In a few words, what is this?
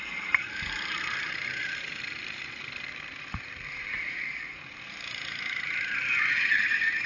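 go-kart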